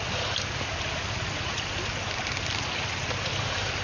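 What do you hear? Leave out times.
Steady outdoor background hiss and low hum, with a few soft clicks and mouth smacks from someone eating with their hands.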